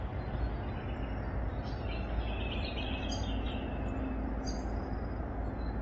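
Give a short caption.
Small birds chirping and twittering.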